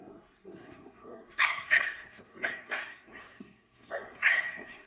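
Dog barking in several short, high-pitched yaps that come in pairs.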